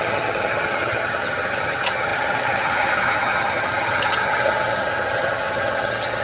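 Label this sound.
paramotor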